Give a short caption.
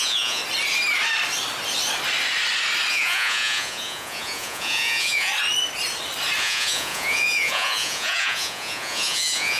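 Parrots and cockatoos in an aviary calling.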